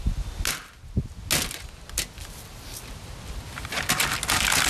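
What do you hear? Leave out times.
Plastic Holmes box fan being struck and breaking: a long string of sharp, irregular cracks and knocks, a few of them with a longer crunching tail.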